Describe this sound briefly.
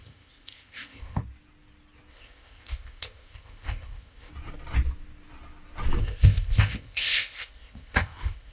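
Carving gouge cutting into linden wood by hand while roughing out a carved leaf: a run of short, irregular scraping cuts, with a few longer shaving strokes.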